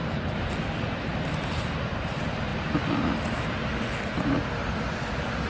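Steady outdoor background noise, an even low rush with no distinct events.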